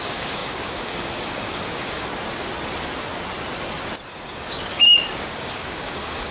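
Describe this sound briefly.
Green cuckoo calling.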